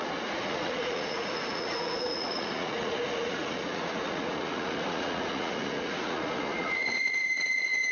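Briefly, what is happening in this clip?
Container flat wagons of a long freight train rolling past at close range, a steady heavy roar of wheels on rail. High thin wheel squeals come and go over it.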